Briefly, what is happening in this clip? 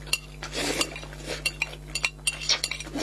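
Mukbang eating sounds: chopsticks clicking and scraping against a ceramic bowl, with noodles slurped and chewed in several longer bursts, over a steady low hum.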